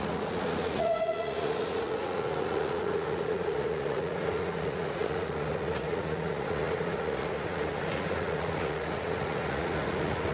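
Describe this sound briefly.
LE5100 electric locomotive EA 40-0514-6 running past close by while shunting: a loud, steady hum over rolling wheel noise.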